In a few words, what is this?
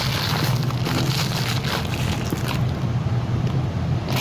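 plastic bag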